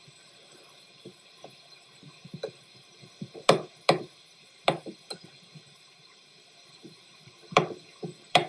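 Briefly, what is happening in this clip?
Metal spoon stirring a thick yogurt-mayonnaise sauce in a ceramic bowl, clinking and knocking against the bowl's side at irregular intervals, several knocks coming in quick runs.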